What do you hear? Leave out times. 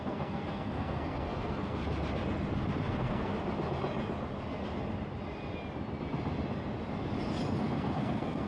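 Train rolling past, its car wheels clacking over the rail joints in a steady run of clicks and rumble.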